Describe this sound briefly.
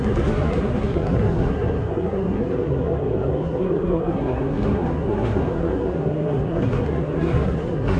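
Interior of a moving city transit bus.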